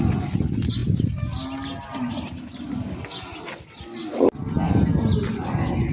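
A herd of Indian cattle mooing repeatedly, several overlapping calls. There is a sharp click about four and a half seconds in.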